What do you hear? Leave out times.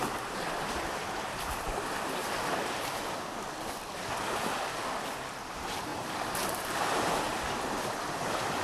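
Small waves washing onto a sandy shore.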